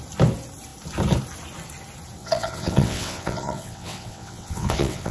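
Pull-down kitchen sprayer running water onto hearts-of-palm noodles in a plastic strainer in a stainless steel sink, with a few short soft knocks as the noodles and strainer are handled.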